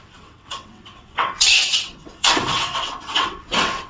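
Hand tin snips cutting a sheet-metal false-ceiling frame channel: about four sharp metallic snips and crunches, the loudest about one and a half seconds in.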